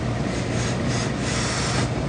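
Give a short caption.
Industrial steam iron pressing suit trousers.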